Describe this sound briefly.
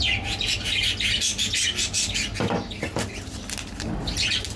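Plastic candy-bar wrappers crinkling and rustling as chocolate wafer bars are unwrapped by hand, with three louder knocks spread through.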